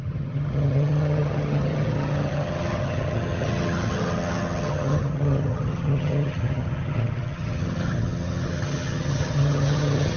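Chevrolet Opala's six-cylinder engine, heard from inside the car, pulling through a gear with its pitch climbing. Its pitch drops at a gear change about halfway through, then it pulls again. It is loud through an exhaust modified to make it louder.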